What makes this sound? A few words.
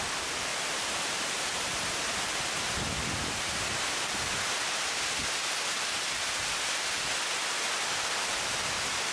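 rain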